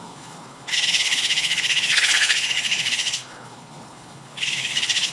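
Eurasian magpies giving their harsh, rattling alarm chatter at a sparrowhawk. There are two bursts: one about two and a half seconds long starting half a second in, and a shorter one near the end.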